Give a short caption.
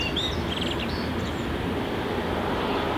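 Outdoor ambience: a steady low rumble with a noisy hiss over it. A small bird chirps a quick series of high notes with a few whistled calls through the first two-thirds.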